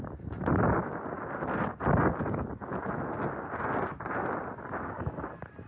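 Wind buffeting the microphone in gusts over a steady rushing noise, with two louder gusts in the first couple of seconds.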